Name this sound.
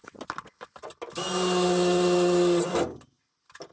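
drill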